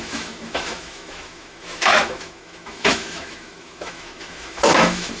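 A few scattered knocks and clunks of objects being handled and set down, with the busiest cluster about five seconds in.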